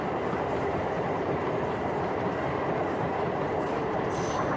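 Passenger train coaches running past at speed: a loud, steady noise of wheels on the track.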